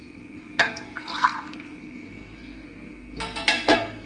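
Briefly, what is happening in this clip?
Coconut milk poured from a plastic tumbler into an aluminium pressure cooker in several short splashing pours.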